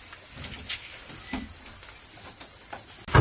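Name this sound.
hammer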